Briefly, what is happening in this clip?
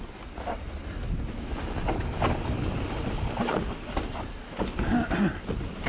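Enduro mountain bike descending a rough trail: tyres crunching over stones and roots, with chain and frame clattering in fast, irregular clicks. A low rumble of wind runs on the microphone throughout.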